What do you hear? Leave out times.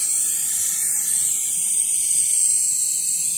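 Hot-air welding machine for PVC spiral duct running, its hot-air blower giving a steady high hiss over a low mechanical whir from the duct-forming machine.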